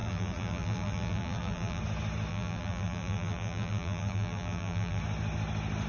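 Diesel engine of a 50 kVA open-frame, trolley-mounted generator set running steadily at constant speed, with an even low-pitched beat.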